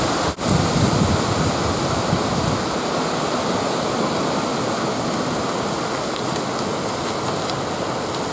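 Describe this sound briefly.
Steady rushing wind.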